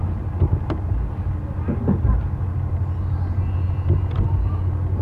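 Steady low hum and rumble of background noise, with a couple of short clicks.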